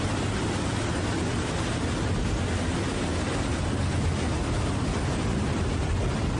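Floodwater and mud rushing down a swollen channel, a loud, steady noise without a break.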